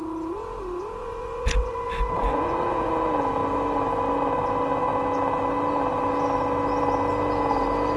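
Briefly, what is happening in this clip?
Small electric motors of an RC model cruise ship whining steadily, two tones at different pitches that shift slightly as their speed changes.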